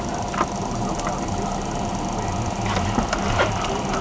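Steady hum of an idling car heard inside its cabin, with irregular sharp ticks and clicks scattered through it.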